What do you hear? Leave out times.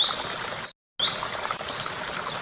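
Birdsong: chirping phrases and short rapid trills.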